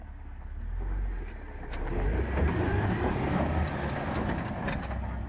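Jeep Wrangler engine pulling at low speed under load as it crawls over rocks, with its tyres grinding on rock and dirt. The noise builds about one and a half seconds in and eases near the end, with two sharp knocks, about one and a half and four and a half seconds in.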